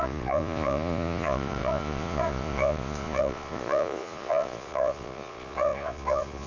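Beagles baying on a rabbit's track: short, high yelping calls in a quick irregular series, two or three a second. A Kubota utility vehicle's engine idles underneath as a low hum, dropping away about halfway through.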